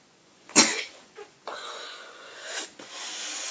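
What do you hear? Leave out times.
A boy coughing and gagging.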